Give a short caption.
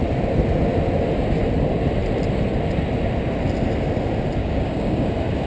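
Steady low rumble of wind buffeting a GoPro Hero2's microphone as the bicycle rides at speed, even throughout with no distinct knocks or tones.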